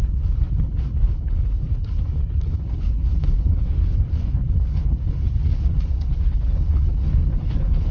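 Cabin noise of a Lada Samara creeping slowly downhill on a rough gravel track: a steady low rumble from the engine and tyres, with scattered faint clicks and rattles.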